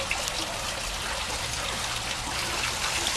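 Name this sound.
stream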